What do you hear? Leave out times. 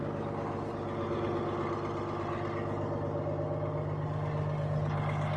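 Detroit Diesel two-stroke engine of a White 4000 truck idling steadily, with a few sharp clicks over it.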